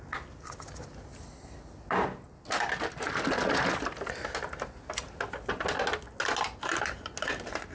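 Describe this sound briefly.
Food-preparation handling sounds over a glass bowl of raw chicken. Salt and pepper go in, buttermilk is poured in, and the pieces are mixed wet by gloved hands.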